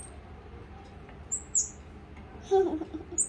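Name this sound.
squirrel monkey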